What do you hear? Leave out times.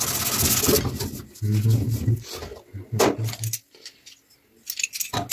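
Rapid back-and-forth rasping strokes of a hand-held abrasive tool along the steel cleaver blade, which is clamped in a vise.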